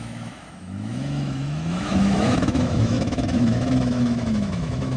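Nissan Patrol's swapped BMW M57 diesel straight-six revving hard under load as the truck claws up a muddy slope, its wheels churning mud. The revs climb about a second in, hold high, then drop back near the end.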